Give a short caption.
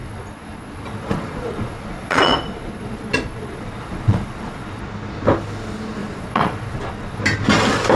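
Kitchen clatter of ceramic plates and bowls clinking and knocking on a countertop as they are handled and moved.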